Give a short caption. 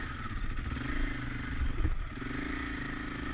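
KTM enduro motorcycle engine working up a steep rocky climb, the revs rising and falling continuously as the throttle is worked, with a heavy low rumble and some clatter over the stones.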